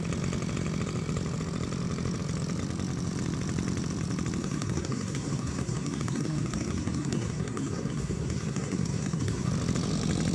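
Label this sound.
brush cutter engine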